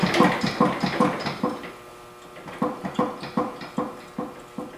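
Riding lawn mower chassis and seat creaking and knocking in rhythm under a person's weight as he bounces on it, loading the newly welded V8 motor mounts and frame. The knocks come quickly at first, pause about two seconds in, then resume at a slower, even pace.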